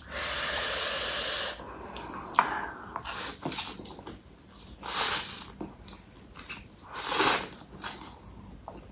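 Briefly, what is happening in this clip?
Close-miked eating of spicy noodles.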